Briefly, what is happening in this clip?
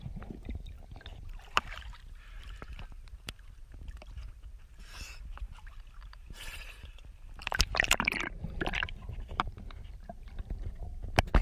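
Underwater sound picked up by a snorkeller's submerged camera: a steady low rumble of water with scattered sharp clicks and gurgling, splashy bursts.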